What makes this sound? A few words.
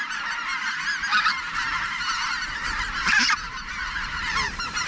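shotgun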